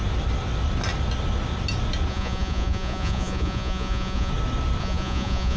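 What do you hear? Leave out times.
Steady low rumble of running HVAC air-handling equipment with a faint, steady high whine, and a few light clicks as wires are handled at a KMC controller's terminal block.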